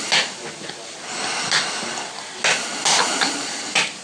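A six-month-old baby making short, sharp mouth and breath sounds, four in all, while his hands are at his mouth.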